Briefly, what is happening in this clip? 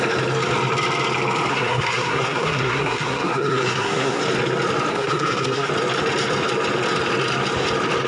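Portable borewell drilling rig running steadily, its square steel drill rod turning in a wooden plug fitted over the casing pipe, over the steady hum of the rig's engine.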